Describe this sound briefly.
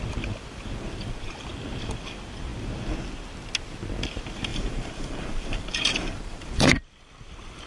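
Kayak paddle strokes, the blade dipping and splashing through lake water, over a steady low rumble of water and movement. Three loud sharp knocks stand out.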